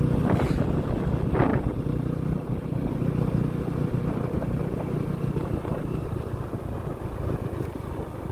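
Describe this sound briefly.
Motorcycle engine running at a steady cruising speed, with road and wind noise.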